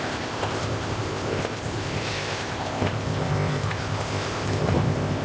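Yamaha outboard motor on a bowrider, a steady low drone as the boat runs through choppy waves, over the hiss of breaking water and wind on the microphone.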